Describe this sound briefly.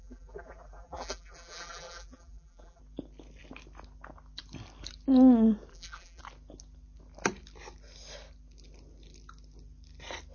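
Close-miked chewing of a mouthful of instant pasta noodles, with soft mouth noises and a few sharp clicks of fork tines against the plate.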